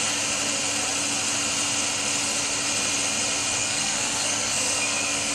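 A Red Cross emergency response truck idling, a constant engine hum that holds steady without revving or changing.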